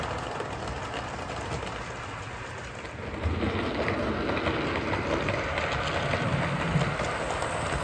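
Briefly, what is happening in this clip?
On30 model steam locomotive and its log cars running on track.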